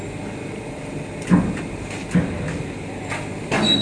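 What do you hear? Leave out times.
Wide belt sander running, a steady mechanical rumble broken by a few sharp knocks and clatters.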